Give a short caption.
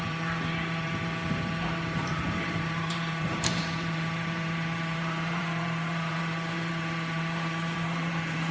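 A steady, even machine hum with a fixed pitch.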